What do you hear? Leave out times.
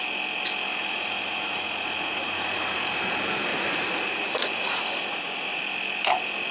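Airbrush setup running steadily with a constant whine and low hum while black enamel is sprayed onto the model's underframe.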